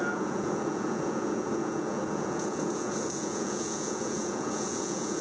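Steady machine noise: a continuous low drone with a hiss over it, unchanging throughout.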